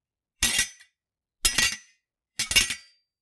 Sound effects > Objects / House appliances
collection of custom fencing sword like sounds inspired by tmnt 2012 or from hollywood edge. recorded from silver cleaver knife hitting various knives but lightily on the far end of the cleaver knife.